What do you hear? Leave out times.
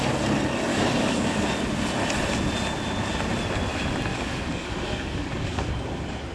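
Strela hydrofoil motorboat running at speed up on its foils.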